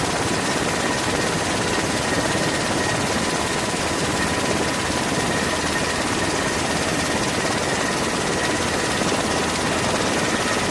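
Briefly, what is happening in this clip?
Helicopter in flight heard from on board: a steady, unchanging din with a constant whine over it.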